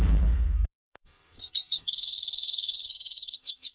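A deep rumbling thud that cuts off after about a second, then a small songbird chirping: a few quick sweeping notes followed by a fast, even trill, repeated once and fading.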